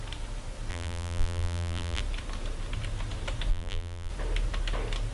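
Computer keyboard typing: irregular, quick key clicks over a faint low steady hum.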